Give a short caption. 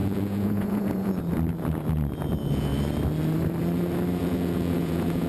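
DJI Phantom 2 quadcopter's electric motors and propellers buzzing loudly, heard from on board the drone.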